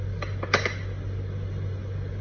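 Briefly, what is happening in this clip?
A few light clinks and knocks of dishes and an ice-cream mould being handled, spread far apart and the last one the loudest, over a steady low hum.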